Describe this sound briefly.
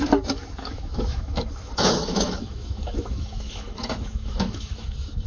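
Farmyard animals calling.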